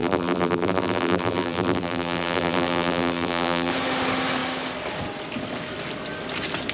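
Small fishing boat's outboard motor running at speed, with water rushing past the hull and wind on the microphone. About five seconds in, the rushing falls away and the engine runs on lower and quieter as the boat slows. A couple of sharp knocks come near the end.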